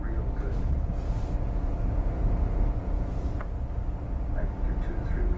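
Film soundtrack playing back from a LaserDisc: a steady low rumble with faint, broken dialogue over it.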